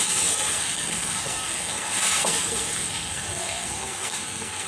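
Tomato paste sizzling as it fries in hot oil with onion paste, stirred with a wooden spatula. The sizzle surges at the start and again about two seconds in, then settles to a steadier hiss.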